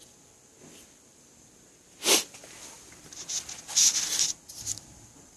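Handling noise: a short, sharp rustle about one and a half seconds in, then a run of irregular scrapes and rustles of plastic and fingers as the white dealer-mode diagnostic connector is pulled out from behind a scooter's plastic panel and handled with a red wire jumper.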